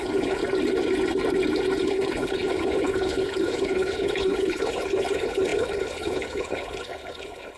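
Toilet flushing: a long rush of water that holds steady, then slowly dies away near the end.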